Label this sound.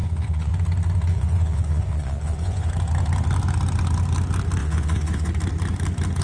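buggy engine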